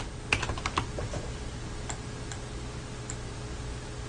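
Computer keyboard and mouse clicks: a quick cluster of keystrokes in the first second, then a few single clicks spaced apart, over a faint steady hum.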